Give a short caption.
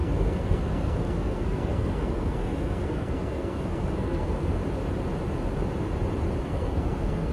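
Steady low rumble of a car driving on a snow-covered road, heard from inside the cabin.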